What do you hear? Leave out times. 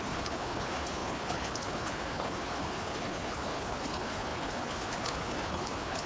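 Steady rain falling, an even hiss with many separate drops ticking on a surface.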